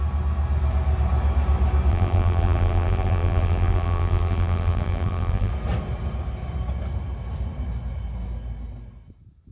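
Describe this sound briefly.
Diesel locomotive WRA004 hauling a short grain train: a low engine rumble builds as it approaches.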